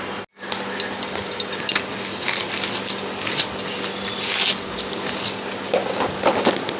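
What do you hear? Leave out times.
Small household objects being picked up, moved and set down on a cloth-covered table during dusting: light scattered clicks and taps.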